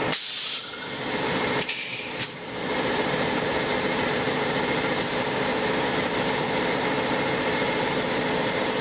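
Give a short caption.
Automatic spiral-wire fan grill welding machine.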